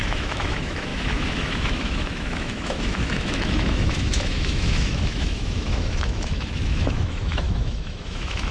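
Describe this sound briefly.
Wind buffeting the camera's microphone during a bicycle ride: a loud, steady rumble with no let-up.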